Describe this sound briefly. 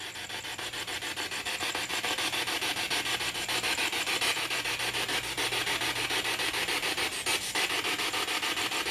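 Spirit box, a radio rapidly sweeping through stations, hissing and crackling with static through a small external speaker. The static is steady and choppy, with a few brief breaks as the sweep jumps.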